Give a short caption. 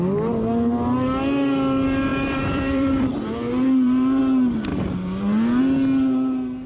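Snowmobile engine pulling hard up a steep hill-climb course, its pitch rising and falling again and again with the throttle, heard from on board the sled.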